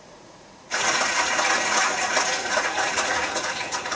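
Rapid hand drumming on a set of congas, a dense run of quick strokes that starts suddenly about half a second in.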